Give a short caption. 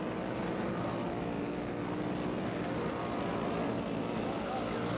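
Several vintage single-cylinder flathead kart engines running at racing speed, their engine notes overlapping steadily as karts pass through the corners.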